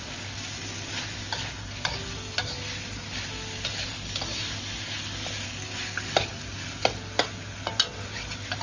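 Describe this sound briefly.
Chunks of pork sizzling in curry paste in a wok while a spatula stirs and scrapes them, with frequent sharp taps of the spatula against the pan.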